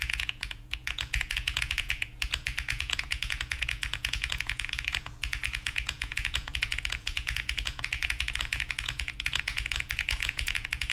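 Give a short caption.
Fast, continuous typing on a Tofu65 2.0 custom mechanical keyboard with HMX Canglan V2 switches, GMK Handarbeit R2 keycaps, a polycarbonate plate and full foam.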